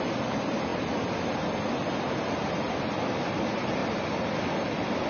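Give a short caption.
Fast mountain river rushing over boulders and rapids: a steady, loud rush of water.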